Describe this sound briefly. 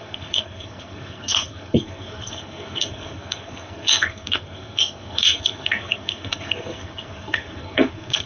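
Close-miked mouth sounds of a person eating rice and fish by hand.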